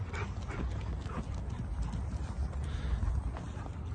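Dogs playing on wood-chip ground: short, irregular scuffs and breaths, a few every second, over a steady low rumble.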